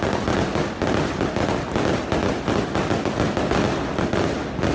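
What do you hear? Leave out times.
Aerial fireworks bursting in a dense, continuous barrage of rapid bangs and crackling.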